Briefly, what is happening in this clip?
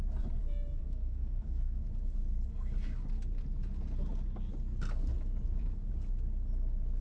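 Car cabin while driving slowly in rain: a steady low engine and road rumble.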